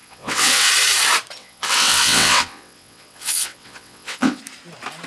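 Three rasping scrape strokes of a hand tool worked over a hard surface, each about a second long, then a single sharp click near the end.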